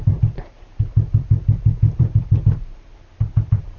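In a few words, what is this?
rubbing on paper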